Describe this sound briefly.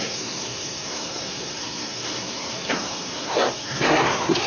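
A detachable gondola station's machinery runs with a steady loud rumble and hiss as cabins roll through on the station wheels and turn around the bullwheel.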